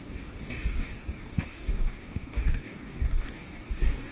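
Footsteps going down a staircase, heard as irregular low thuds with a few sharp clicks, picked up close by a camera worn on the walker's head.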